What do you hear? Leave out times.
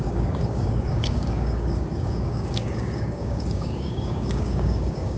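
Outdoor ambience.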